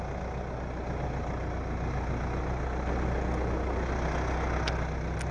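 A machine's engine or motor running steadily with a low hum. A few sharp clicks come near the end.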